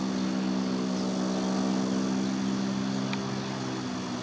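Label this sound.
engine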